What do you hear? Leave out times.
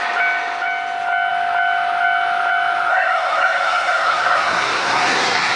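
Train sounding a long steady horn as it approaches the level crossing.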